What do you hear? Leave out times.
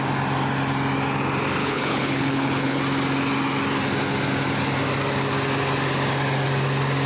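Logging truck engine running under load with logs aboard: a steady low drone that shifts pitch a few times.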